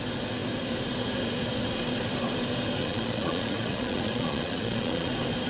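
Steady hiss with a faint low hum from a gas stove burner heating water in a stainless steel stovetop percolator. The water is heating and has not yet begun to percolate.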